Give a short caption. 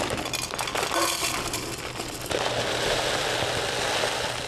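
Soy wax flakes poured from a paper bag into an aluminium pouring pitcher.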